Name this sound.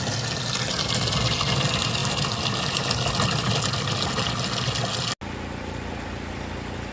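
water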